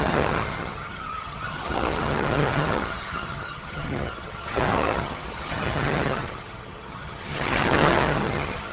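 Waves washing in, a rush of water that swells and fades every two to three seconds, the loudest swell near the end.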